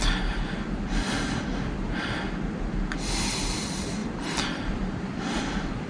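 A person breathing through the nose close to the microphone: about six short, hissy breaths, roughly one a second, over a low steady hum.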